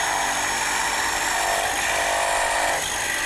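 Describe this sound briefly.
EzyLif VBS8 350 W bench band saw running, its blade cutting through a wooden board as it is fed by hand: a steady motor and blade whine with the hiss of the cut.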